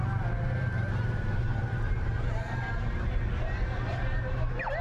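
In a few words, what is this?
siren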